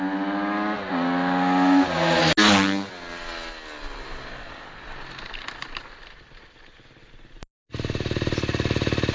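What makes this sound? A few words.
dirt bike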